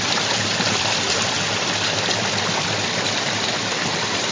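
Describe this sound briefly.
Small rocky stream rushing and splashing over stones, with water pouring down a little cascade into a pool. The rush is steady and slowly grows quieter.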